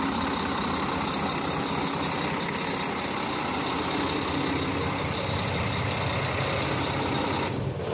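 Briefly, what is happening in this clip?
Volvo semi-truck's diesel engine running steadily, with a faint high whine.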